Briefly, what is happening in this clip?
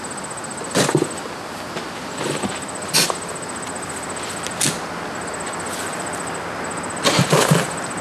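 A few short knocks and scrapes as composted horse manure is dug out by hand and tossed into a plastic cooler.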